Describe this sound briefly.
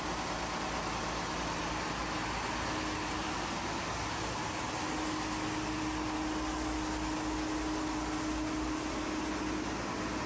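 Transit bus engine idling close by, a steady low hum.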